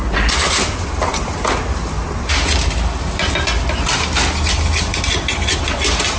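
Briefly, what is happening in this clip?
A long-handled wire basket scoop clinking and scraping against a clay tandoor and a metal rack as baked tandoor samosas are lifted out and tipped onto the rack. Irregular clinks and knocks come one after another, over a steady low rumble.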